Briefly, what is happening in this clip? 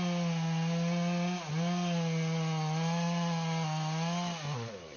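Stihl chainsaw cutting into the trunk of a standing teak tree at full throttle, its engine note steady under load.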